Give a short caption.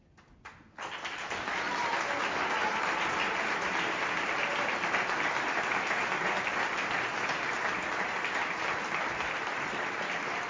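Audience applause: a few scattered claps.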